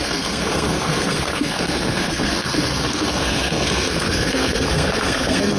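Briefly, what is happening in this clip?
Many small battery-powered self-righting toy cars running together in a cardboard box: their tiny electric motors whir and the plastic cars knock and rattle against each other and the box walls.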